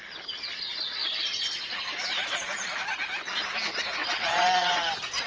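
Many birds chirping, with a single drawn-out farm-animal bleat about four and a half seconds in.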